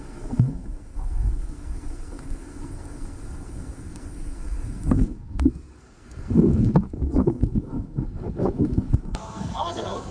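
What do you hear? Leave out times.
Water moving around an action camera held underwater, heard through its waterproof housing: a muffled low rumble with scattered clicks and knocks.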